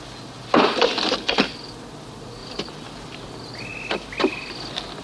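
Jungle ambience: short high chirps repeating every second or so over a faint steady hiss. A quick run of sharp knocks comes about half a second in, with a few softer ones later.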